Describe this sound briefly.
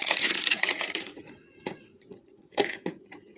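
Plastic toy garbage truck and toy wheelie bins being handled and clattered together: scattered sharp clicks and knocks.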